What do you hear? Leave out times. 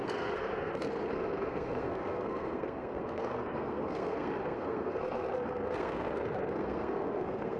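Ice hockey rink noise picked up by a camera mounted on the goal net: a loud, constant rumble with frequent sharp knocks and clacks from play around the net.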